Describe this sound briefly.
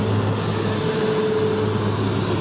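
Large tour bus driving past with its engine running: a loud, even noise with a steady low hum throughout.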